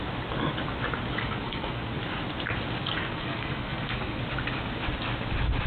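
A badger and a fox eating peanuts on a lawn, heard faintly as irregular small crunches and clicks over the steady hiss of a CCTV camera's microphone, with a few low thumps near the end.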